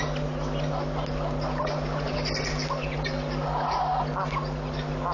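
Wild birds calling at a waterhole: a mix of short calls throughout, with a louder one about three and a half seconds in, over a steady low hum.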